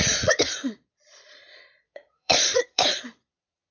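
A person coughing: two double coughs, about two seconds apart.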